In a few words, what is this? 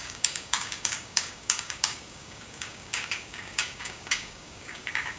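nuts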